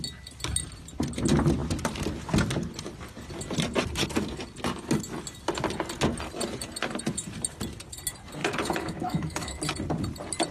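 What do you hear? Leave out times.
Irregular clicks, jingles and rustling as beagles move about and nose a dead rabbit in a pickup bed, their collars jingling.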